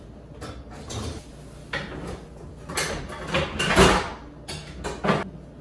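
Dishwasher and kitchen cabinet being handled: a string of sliding rattles, clatters and knocks as the dishwasher rack and door are moved and the cabinet is worked, with the loudest knock a little past the middle.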